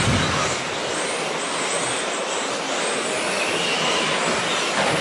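Several 1/10-scale 2WD electric off-road RC buggies racing, their motors whining in pitches that rise and fall with throttle over a steady hiss.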